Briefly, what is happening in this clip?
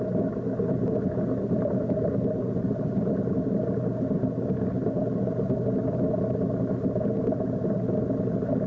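Washing machine running, heard from a camera submerged in the tub among the laundry: a steady, muffled mechanical hum.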